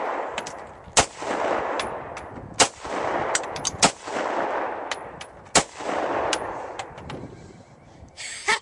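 CZ SP-01 Phantom 9mm pistol fired five times, spaced one to two seconds apart. Each shot is followed by a long rolling echo, and short high pings come between the shots.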